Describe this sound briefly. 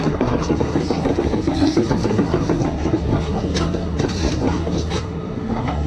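Volvo excavator's diesel engine running steadily under hydraulic load, with frequent knocks and clanks as the machine works.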